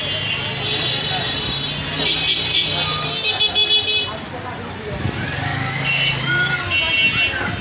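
Busy street noise: voices and traffic, with vehicle horns sounding on and off. Bright high-pitched tones come and go throughout.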